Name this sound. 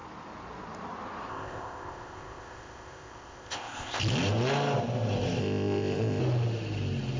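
car engine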